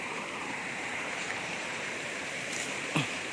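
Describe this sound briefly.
Shallow river rushing steadily over rocks in small rapids.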